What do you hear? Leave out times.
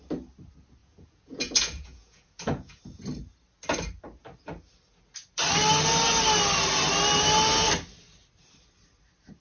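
Cordless drill driving screws through the drywall into wood: four runs of the motor.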